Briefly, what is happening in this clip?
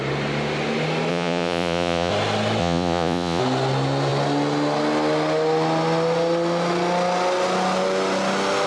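Tuned Nissan GT-R's twin-turbo 3.8-litre V6, with an aftermarket exhaust, at full throttle on a chassis dynamometer.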